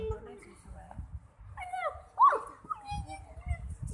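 High-pitched wordless vocal sounds, sliding in pitch, with a sharp rising squeal about two and a half seconds in.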